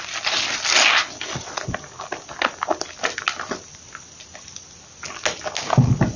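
Wet squishing of a slightly soaked bar of soap and a sponge squeezed by hand in thick lather, with a scatter of short crackles and pops from the foam and a few sharper clicks near the end.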